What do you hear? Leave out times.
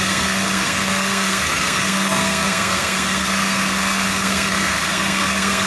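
Countertop blender on its liquefy setting, grinding soaked almonds and water into almond milk. The motor starts abruptly and runs steadily and really loud.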